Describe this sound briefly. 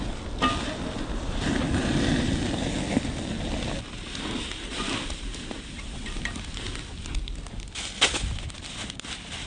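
Wood fire crackling under a grill grate.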